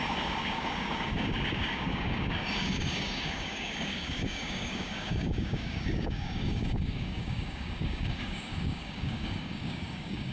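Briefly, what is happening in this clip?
Frecciarossa ETR400 high-speed electric train passing.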